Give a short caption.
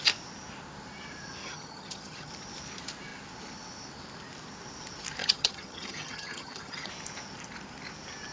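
A cat biting and chewing a treat taken from a hand, with a few sharp little clicks scattered through it.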